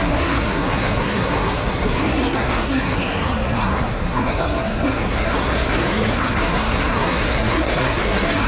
Kaohsiung Station, Taiwan - Station hall
In the station lobby, Voice message broadcasting station, Construction site noise